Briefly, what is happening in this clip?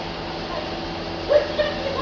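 Steady low hum of a stationary diesel train idling beside the platform.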